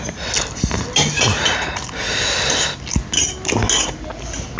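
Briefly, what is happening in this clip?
Eating at a table: a fork clinking and scraping on steel plates and a drinking glass set down on the table, with short clicks throughout.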